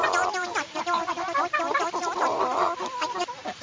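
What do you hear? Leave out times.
A chicken clucking continuously: a run of short clucks broken by a few longer, drawn-out calls.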